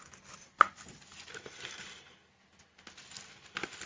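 A metal spoon stirring and pulling very sticky homemade slime in a plastic tub, giving soft crackling and squelching with a couple of sharp clicks near the start.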